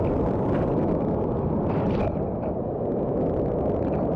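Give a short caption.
River in spate rushing down a rocky chute, a loud, deep, steady rush of water heard right at the waterline, with water splashing over the camera. The river is in flood after days of rain.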